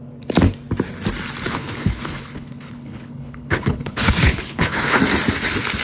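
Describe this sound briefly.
Bubble wrap and shredded paper filler crinkling and rustling as a jar is dug out of a box and unwrapped.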